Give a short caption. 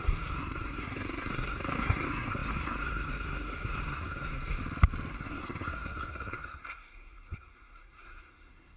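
Sport quad (ATV) engine running at low revs as the quad slows.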